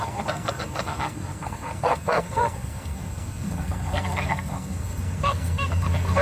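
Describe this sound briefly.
A flock of domestic geese honking.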